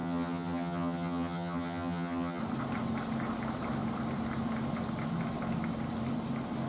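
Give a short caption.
EF63 electric locomotive standing with its on-board auxiliary machinery running: a steady low hum with an even pulsing throb underneath.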